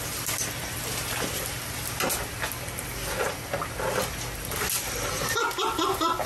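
Pork skin deep-frying in a wok of hot oil: a steady sizzle with scattered crackling and a few sharp clicks from the metal tongs and skimmer.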